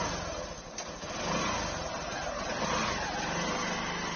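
Motorcycle engine running at low speed as the bike sets off.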